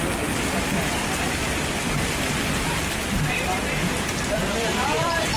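Heavy rain pouring steadily onto wet tarmac: a dense, even hiss.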